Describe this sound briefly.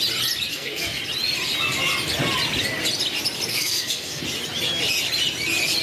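A crowded cage of young canaries chirping in many short, overlapping calls, with wings fluttering as they flit between perches.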